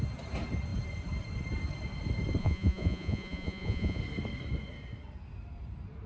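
Keisei 3000-series electric train running along the platform: a low rumble from the running gear with a steady high-pitched wheel squeal that stops about four and a half seconds in.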